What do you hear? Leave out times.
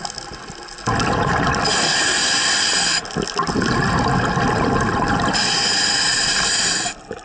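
Scuba diver breathing through a regulator underwater.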